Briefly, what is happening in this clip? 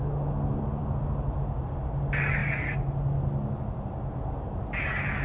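Necrophonic ghost-box device playing through a small speaker.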